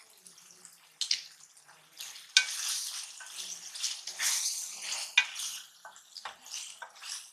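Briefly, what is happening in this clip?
Chicken karahi being stir-fried in a metal karahi with a wooden spatula: sizzling and scraping.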